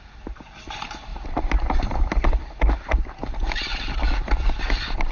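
Dek hockey play on plastic sport tiles: a rapid, irregular run of sharp clacks from the stick on the ball and the tiles and from the player's running steps, setting in about one and a half seconds in, over a low rumble from the helmet camera.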